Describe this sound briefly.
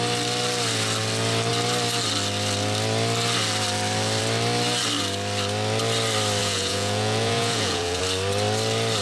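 Petrol brush cutter fitted with an XLK floating blade and vine-cutting attachment, running under load as it mows through vine-tangled weeds.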